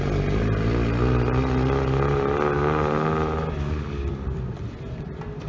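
Lowered vintage Datsun 510's engine revving as the car pulls away, climbing a little in pitch for about three seconds. The engine note drops away suddenly near three and a half seconds in, leaving a fainter, rougher rumble.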